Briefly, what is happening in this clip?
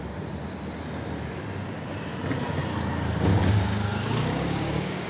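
A motor vehicle passing by.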